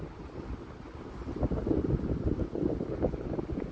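Low, irregular rumbling of wind noise on the microphone, louder from about one and a half seconds in.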